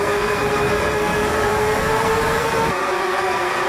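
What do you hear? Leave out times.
Whine of a camera drone's electric motors and propellers heard from on board, steady but drifting up and down in pitch several times as the motor speed changes.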